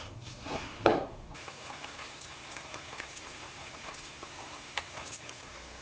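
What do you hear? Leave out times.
F-style bar clamps being fitted and tightened on an MDF board.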